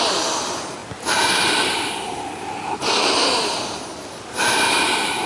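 A group of people breathing forcefully in unison in a breathwork exercise: four strong breaths about a second and a half apart, each starting sharply and tapering off.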